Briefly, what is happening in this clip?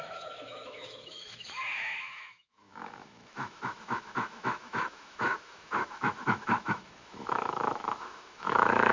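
Animal calls on the soundtrack.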